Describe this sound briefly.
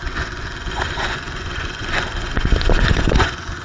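Small dirt bike engines idling steadily at a standstill.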